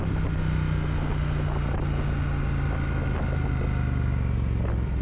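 Motorcycle engine running steadily at cruising speed, heard from the rider's seat with wind and road noise.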